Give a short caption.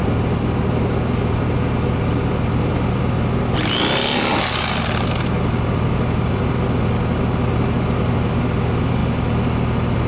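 A small engine running at a steady drone.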